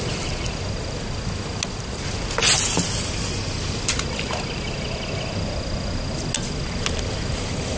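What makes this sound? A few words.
knocks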